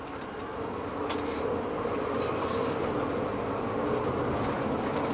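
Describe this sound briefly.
City bus running, heard from inside the cabin.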